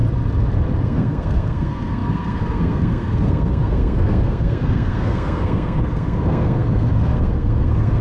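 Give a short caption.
Wind rushing over the microphone of a camera on a moving bicycle, with road rumble: a continuous low, blustery noise.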